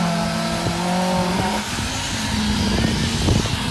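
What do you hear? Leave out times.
Diesel engine of a concrete pump running steadily under load.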